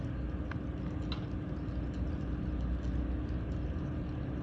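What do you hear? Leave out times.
Cable ferry's engine running, a steady low drone with a constant hum as the ferry crosses toward the landing.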